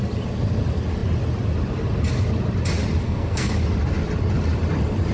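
Passenger train running slowly, a steady low rumble heard from inside the coach, with a few sharp clicks about halfway through.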